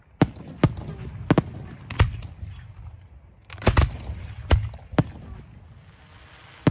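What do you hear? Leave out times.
Professional display fireworks fired from racks of mortar tubes.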